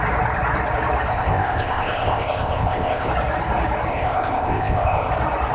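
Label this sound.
truck engine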